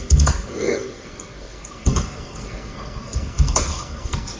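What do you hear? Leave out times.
Computer keyboard typing: scattered single keystrokes and short groups of two or three, with pauses between them.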